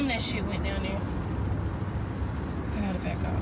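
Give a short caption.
Steady low road and engine rumble inside a moving car's cabin.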